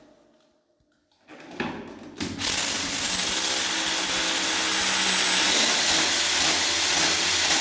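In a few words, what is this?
electric drill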